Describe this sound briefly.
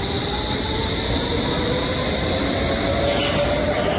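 Bombardier Movia C30 metro train accelerating away from the platform: its traction motors whine, rising steadily in pitch and growing louder as it picks up speed, over a steady high tone.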